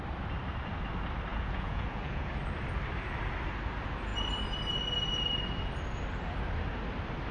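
Steady city street and construction-site noise, with a thin high-pitched squeal lasting about a second and a half near the middle.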